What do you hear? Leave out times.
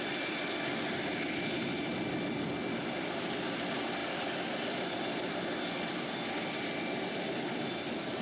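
Boeing B-17 Flying Fortress's four Wright R-1820 Cyclone radial piston engines running as the bomber starts to taxi.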